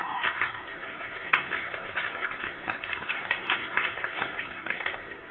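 Lovebird in its cage making rapid, irregular light clicks and taps as it pecks and chews, over a faint steady hum.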